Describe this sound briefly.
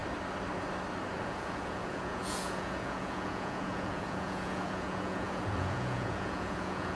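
Steady background noise, a continuous rush heaviest in the low and middle range.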